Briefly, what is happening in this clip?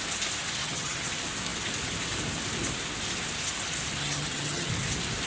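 Steady heavy rain falling and running off a house.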